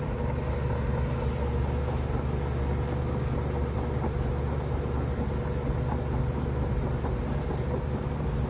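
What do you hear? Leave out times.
Komatsu D53P bulldozer's diesel engine running steadily: a deep, even drone with a constant higher tone above it.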